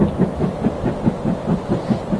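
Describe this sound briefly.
Steam-hauled heritage train running.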